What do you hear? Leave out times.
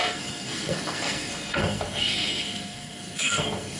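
Stirring thick cream sauce in a stainless steel saucepan with a wooden spoon and dipping a metal teaspoon in to taste it. A few sharp clinks and knocks of spoon on pan.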